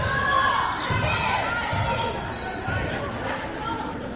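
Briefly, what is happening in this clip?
A basketball bouncing on a hardwood gym floor during play, with voices calling out across the court, echoing in a large hall.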